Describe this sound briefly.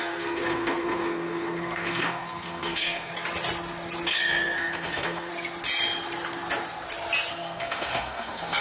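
Automatic aluminium toothpaste-tube sealing machine running.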